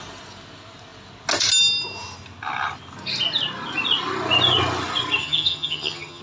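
A sharp metallic clink with a brief ring about a second in, from a socket wrench knocking against metal on a scooter's engine. Then birds chirp over a low hum that swells for a moment.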